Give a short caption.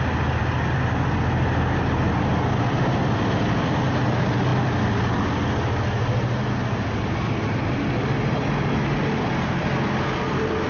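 A KiHa 40-series diesel railcar's engine running under power as it pulls away from the platform.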